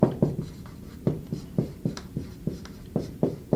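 Dry-erase marker on a whiteboard while words are written: faint, short, uneven strokes and squeaks, a dozen or so, one after another.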